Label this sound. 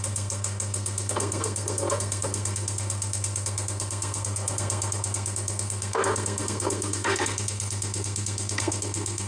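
strobe light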